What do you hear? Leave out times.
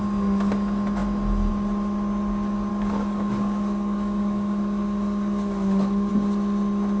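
Inside a trolleybus on the move: a steady electrical hum at one unchanging pitch from its electrical equipment, over road and tyre rumble, with a few light knocks.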